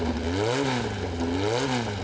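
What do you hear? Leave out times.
Vintage race car engine idling and revved in quick throttle blips.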